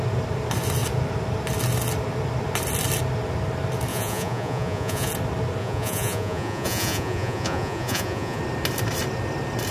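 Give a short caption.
Repeated hand strokes rubbing or scraping against a hard surface.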